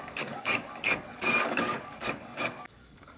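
HP printer printing a page: the print mechanism makes short whirring passes, about three a second, as the paper feeds out. It stops about two and a half seconds in, and a single click follows near the end.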